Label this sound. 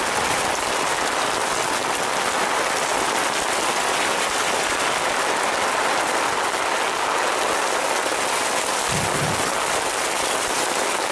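rain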